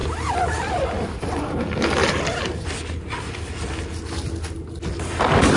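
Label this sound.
handling noise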